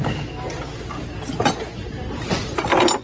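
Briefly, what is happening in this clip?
Hard items knocking and clinking as a hand rummages through a plastic tote of glassware and ceramics, in irregular clatters, with indistinct voices in the background.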